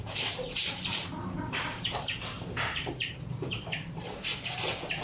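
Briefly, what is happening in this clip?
Wet clothes being scrubbed by hand in a plastic tub.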